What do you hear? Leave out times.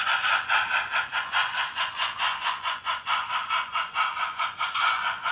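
Märklin HO BR 74 model steam locomotive's sound decoder playing rapid, even steam chuffs with hiss while the engine runs, thin in tone as from a small built-in speaker.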